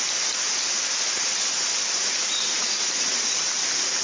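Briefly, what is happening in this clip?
Steady high-pitched insect chorus over a constant wash of running water, with a few faint ticks.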